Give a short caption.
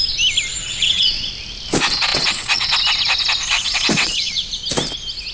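Birds chirping and twittering in a garden ambience.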